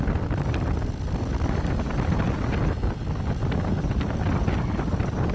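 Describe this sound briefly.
Motorcycle running at riding speed, its engine noise mixed with heavy wind buffeting on the microphone.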